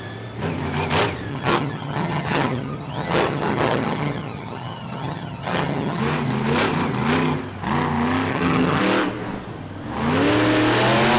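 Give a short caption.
Monster truck engine revving hard in repeated rising and falling bursts.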